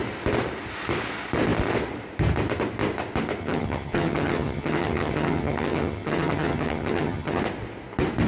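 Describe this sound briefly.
Aerial fireworks display.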